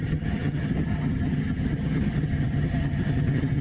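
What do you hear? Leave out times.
Sport motorcycle engine at speed on track, heard through heavy wind rush on the onboard microphone.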